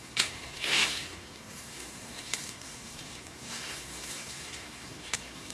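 Cloth rustling in short bursts as a jacket is handled, with two sharp clicks, one about half a second in and one near the end.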